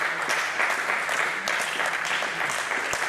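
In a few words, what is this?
applause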